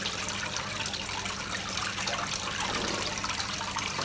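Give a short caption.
Water trickling and splashing steadily over the rocks of a koi pond's waterfall, with a low steady hum underneath.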